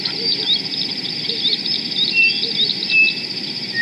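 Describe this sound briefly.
Scattered short bird chirps and whistled notes, often in pairs.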